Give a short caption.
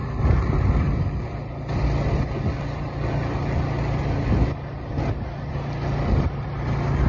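Motorcycle engine running steadily while riding over an unpaved dirt road bed, with wind rushing over the microphone and tyre noise.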